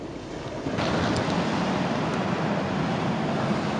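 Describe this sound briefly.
Sea surf washing on a pebble shore, with wind buffeting the microphone.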